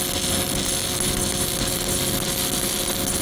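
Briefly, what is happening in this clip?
Shielded metal arc (stick) welding with a Lincoln IronArc 7018 low-hydrogen electrode running a fill or cap pass on pipe: a steady crackling sizzle of the arc.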